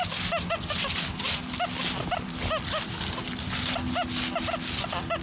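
XP Deus metal detector with HF coil giving short chirping target tones, each rising and falling in pitch, often in pairs and several a second, as the coil sweeps over a target it cannot pinpoint. A faint steady low hum runs underneath.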